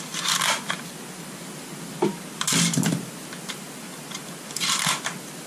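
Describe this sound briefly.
Plastic toy dart pistol being handled, with about eight short separate clicks and clacks as suction-cup darts are pushed into the barrel and shot.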